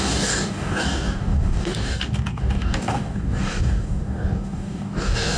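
Close handling of a spinning rod and reel: soft rustling comes and goes, with a quick run of light clicks a little over two seconds in.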